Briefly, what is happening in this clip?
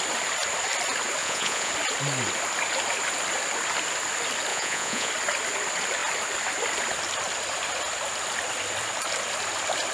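A stream running steadily.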